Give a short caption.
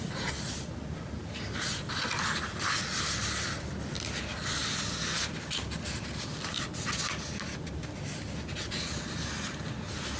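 Thin pages of a thick hardbound Quran being turned and smoothed by hand: faint paper rustling in several bouts, with a few small sharp clicks.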